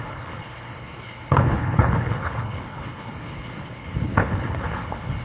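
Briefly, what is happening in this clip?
Aerial firework shells bursting.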